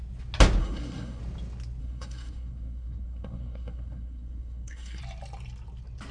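A sharp knock about half a second in, then light clatter and water being poured, over a steady low hum.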